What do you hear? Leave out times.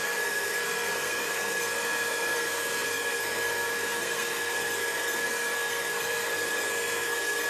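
Handheld butane cartridge torch burning with a steady hiss, a thin whistling tone running through it, as its flame heats the joints of a copper tube frame.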